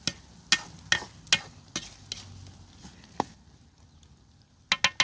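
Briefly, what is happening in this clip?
A spatula stirring a thick stew in a large metal wok, knocking and scraping against the pan in four bursts of quick clacks.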